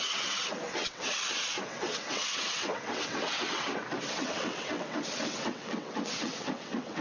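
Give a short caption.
Steam locomotive working a train past at close range, its exhaust beating steadily with a hiss of steam.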